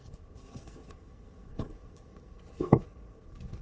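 Felt-tip illustration pen drawing on sketchbook paper: faint scratchy strokes in the first second, then a few short taps of the pen, the loudest about three seconds in.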